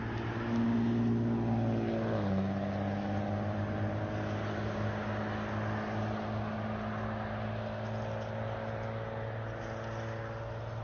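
An engine running steadily at idle, its pitch dropping a step about two seconds in, then holding.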